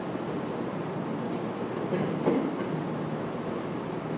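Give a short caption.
Steady room noise, a low hum under an even hiss.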